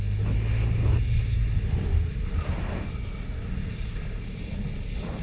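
Motorcycle engine running steadily as the bike rides along, with wind buffeting the microphone.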